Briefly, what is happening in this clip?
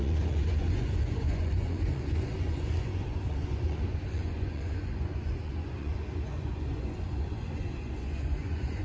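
Autorack freight cars rolling slowly past on the rails: a steady low rumble of wheels and car bodies.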